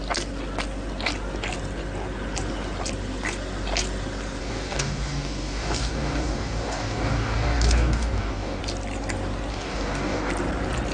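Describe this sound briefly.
Close-miked mouth sounds of chewing breaded chicken and rice: scattered wet smacks and clicks.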